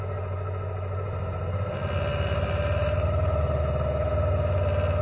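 An engine running steadily, getting somewhat louder about two seconds in.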